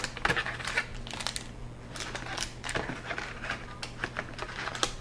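Foil wrappers of Skybox basketball card packs crinkling as they are handled, in faint, irregular crackles and clicks over a steady low hum.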